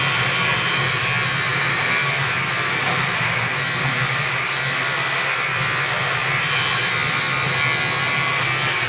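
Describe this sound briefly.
Electric hair clipper buzzing as it shaves the sides of a head.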